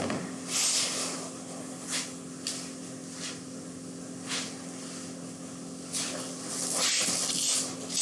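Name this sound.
knocks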